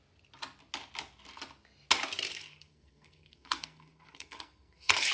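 Small clicks and taps of die-cast toy cars and a plastic Hot Wheels track set being handled, with two louder, brief clattering sounds, one about one and a half seconds in and one near the end.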